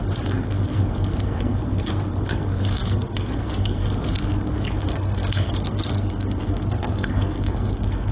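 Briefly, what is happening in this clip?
Close-miked eating of puri and chicken curry by hand.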